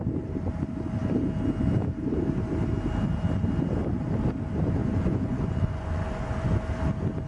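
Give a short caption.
1995 Ford F700 dump truck's 7.0L gas V8 running steadily while the single-ram hoist slowly lowers the steel dump bed.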